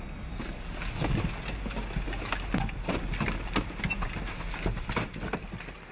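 Quick, irregular thuds and clicks of a tactical team's running footsteps and rattling gear, over a steady low rumble.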